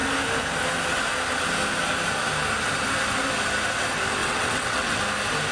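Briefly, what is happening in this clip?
Showman's steam traction engine running its belt-driven dynamo, giving a steady whirring hiss with no break or change.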